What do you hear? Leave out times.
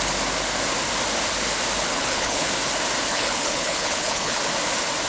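Whitewater rushing over a rapid in a small river: a steady, even noise of churning water.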